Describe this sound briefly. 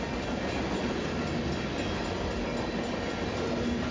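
Union Pacific manifest freight train's cars rolling past a grade crossing: a steady, loud wheel rumble with clickety-clack over the rails and a few brief high-pitched squeaks.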